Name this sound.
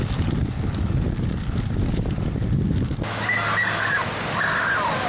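flowing water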